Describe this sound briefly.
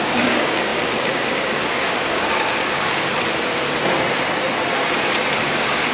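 Steady, even hiss of background noise on the factory floor, with one or two faint clicks.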